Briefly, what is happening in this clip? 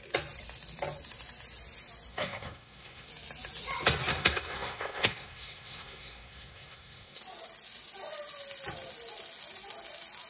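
Butter sizzling in a hot nonstick skillet on an electric coil burner, with buffalo-fish patties frying in it.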